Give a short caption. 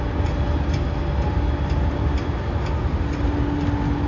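Faulty ceiling air-conditioning unit in a JR East E233-series motor car making an abnormal noise.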